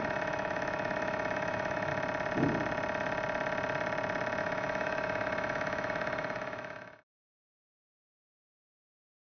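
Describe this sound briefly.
Mechanical vibration shaker running with a steady machine hum and a strong whine.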